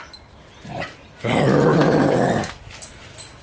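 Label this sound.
dog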